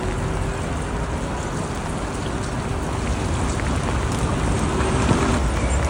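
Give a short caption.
Steady rain falling.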